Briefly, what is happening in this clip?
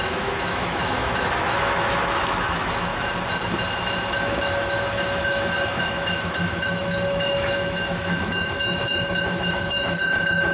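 Narrow-gauge steam locomotive working a train.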